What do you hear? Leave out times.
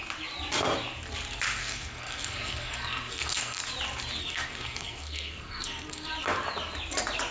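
Plastic packaging crinkling and small metal case locks clicking as they are unwrapped and handled, in a series of sharp clicks. Birds chirp over and over in the background in short falling notes.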